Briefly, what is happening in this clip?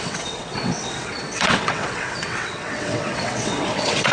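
Domestic goats butting heads: a few sharp knocks of horn on horn.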